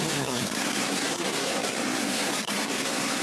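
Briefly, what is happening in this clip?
FPV quadcopter's brushless motors and propellers whining under a heavy hiss of wind and static.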